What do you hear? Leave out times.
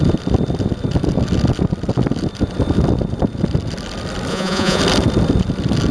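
Eglide 42 electric skateboard rolling along asphalt: a steady rumble of the wheels over the pavement with frequent small knocks, a faint whine that wavers in pitch as the speed changes, and wind on the microphone.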